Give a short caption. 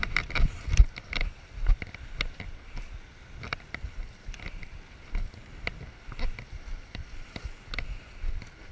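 Lake water washing against the break wall's rocks.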